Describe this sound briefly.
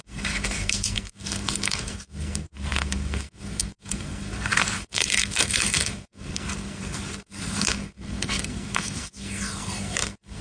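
Close-miked paper-craft sounds: stickers peeled off their backing sheet with metal tweezers.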